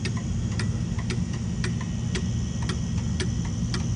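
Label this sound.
cuckoo clock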